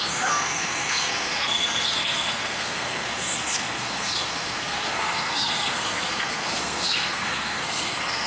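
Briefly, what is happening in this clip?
Several songbirds chirping and singing, many short quick chirps overlapping throughout, with a rapid steady trill coming in now and then, over a faint even background hiss.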